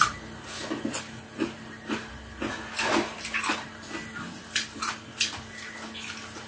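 Close-up eating sounds of boiled unripe saba bananas: irregular wet clicks and smacks of biting and chewing, about two a second.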